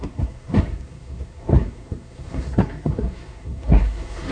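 Hand tools working the shift linkage under a car: a series of short clicks and knocks, roughly one every half second, the loudest about four seconds in, as the linkage's stabilizer rod and clamp are tightened.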